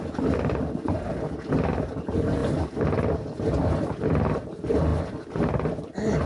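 Traditional wooden churning stick spun back and forth by a rope in a pot of milk, making a rhythmic swishing grind with each pull, about one and a half strokes a second.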